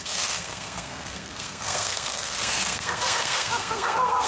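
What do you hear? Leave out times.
Dry leaves and branches rustling as someone pushes through brush.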